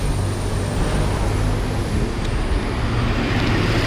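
A bus engine running close by, a loud, steady low rumble with street traffic noise.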